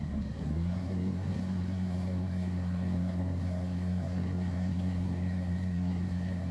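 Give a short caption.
Datsun Fairlady roadster's R16 inline-four engine pulling along at steady revs.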